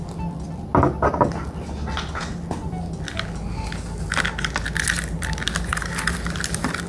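A single knock about half a second in, then a run of small crackling and rustling noises, over a low steady hum.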